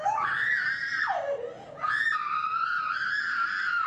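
A woman screaming in two long, high-pitched cries. The first falls away after about a second and a half; the second starts about two seconds in and is held fairly level for about two seconds.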